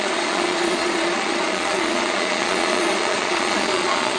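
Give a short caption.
Horizontal metal-cutting bandsaw running steadily, its blade cutting through the quarter-inch steel wall of a CO2 tank.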